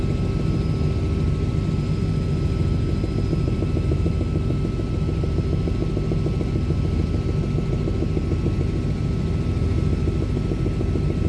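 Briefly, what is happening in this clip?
Helicopter in steady level flight, heard from aboard: a loud, even rotor throb with a steady high-pitched turbine whine over it.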